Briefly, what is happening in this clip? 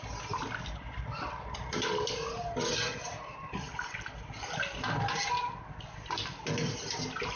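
Sambal laksa broth being stirred and sloshed in a stainless steel stockpot, with irregular clinks and knocks of a utensil against the pot.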